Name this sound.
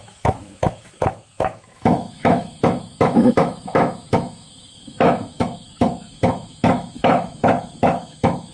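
knife chopping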